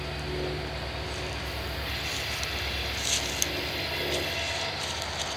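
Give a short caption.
Distant diesel locomotive engines, a low steady drone.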